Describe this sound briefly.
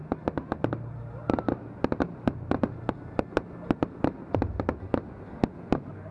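Fireworks display.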